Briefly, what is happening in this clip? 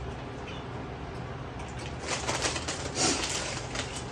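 Paper or thin cardboard packaging rustling and crinkling in the hands in irregular bursts.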